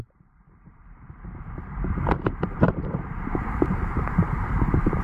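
Muffled underwater rumble of stream water moving past the submerged camera, with a few sharp clicks and knocks. It cuts out just after the start and fades back in over the next two seconds.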